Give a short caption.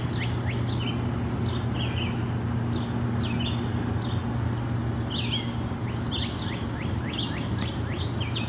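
Several songbirds chirping and singing: short high chirps throughout, with a few runs of quick, falling notes. A steady low hum runs underneath.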